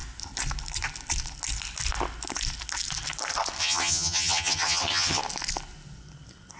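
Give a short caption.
Kitten chewing a chunk of raw tuna, close-miked.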